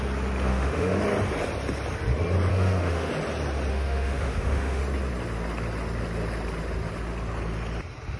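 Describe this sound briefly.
Yamaha 115 outboard motor running under throttle to power the boat onto its trailer.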